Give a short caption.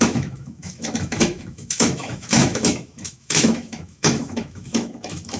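8 mm socket tool working the metal hinge screws on an LG front-loader's door: a string of short, irregular clicks and knocks of metal on metal, some of them sharp and loud.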